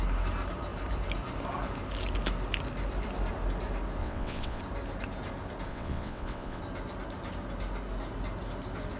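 A cat licking a lickable paste treat from a squeezed tube: faint, wet licking and smacking, with a short cluster of sharp clicks about two to two and a half seconds in.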